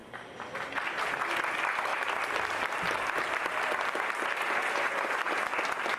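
Theatre audience applauding: the clapping starts about half a second in, builds to a steady dense applause within a second, and tapers off at the very end.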